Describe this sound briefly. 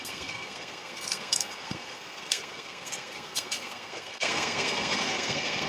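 Scattered metal clanks and knocks as a Toyota Land Cruiser FJ40 transmission is worked forward onto the engine's bell housing, over a faint steady hum.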